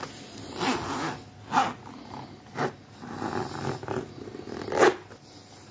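Suede and leather boots being handled: short scuffing and rubbing noises in four quick bursts with rustling between them, the loudest about five seconds in.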